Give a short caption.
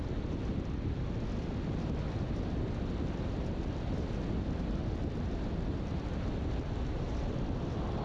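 Steady road and wind noise of a car being driven, heaviest in the low end.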